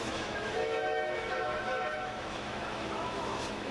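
A train horn from a sound-equipped model locomotive, blown once as a steady chord for about two seconds, heard over crowd chatter.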